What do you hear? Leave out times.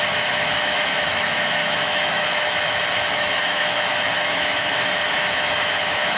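Steady static hiss from a handheld 40-channel CB transceiver's speaker, with a faint steady tone running through it.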